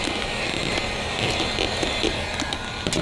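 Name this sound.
vinyl film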